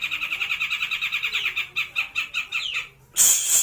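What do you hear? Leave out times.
Cucak jenggot (grey-cheeked bulbul) singing in full voice.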